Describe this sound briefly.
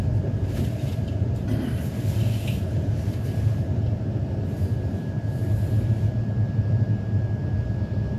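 Passenger train running through a station without stopping, heard from inside the coach: a steady low rumble of the wheels and running gear, with a faint steady high-pitched whine over it.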